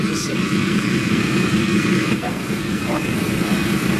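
A steady engine drone runs without a break, with faint low voices over it.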